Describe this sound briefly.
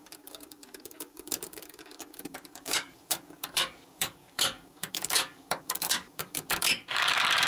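Small magnetic balls clicking as they snap together one by one while a hand builds a flat panel of them.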